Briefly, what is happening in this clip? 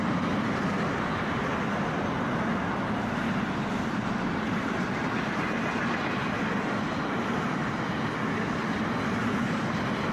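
Container wagons of a long freight train rolling past at speed: the steady noise of steel wheels running on the rails.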